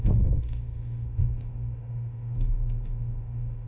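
Small clicks and taps of metal reel parts being handled as the brass quadrant plate of a Shimano TLD20 2-speed reel is seated on the side plate. The loudest sound is a dull knock about a third of a second in, followed by a few light clicks, over a steady low hum.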